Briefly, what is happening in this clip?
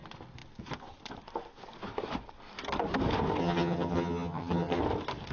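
Sawn logs being thrown off a truck bed onto a log pile: repeated wooden knocks and thuds.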